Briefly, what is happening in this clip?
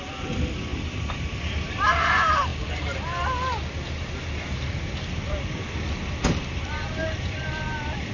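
Steady low engine idle from emergency vehicles standing by at the scene, with scattered voices talking.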